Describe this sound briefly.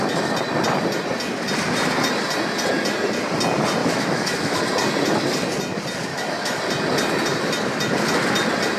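Ethanol tank cars of a freight train rolling steadily past, a continuous rumble of steel wheels on the rails with occasional louder clacks.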